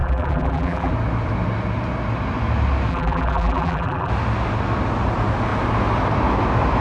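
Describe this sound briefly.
City street traffic noise around trolleybuses, with low vehicle rumbles coming and going.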